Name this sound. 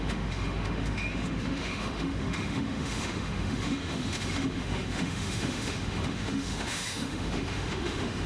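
train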